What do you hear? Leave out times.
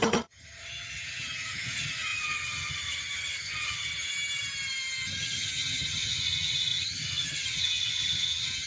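A few light knocks.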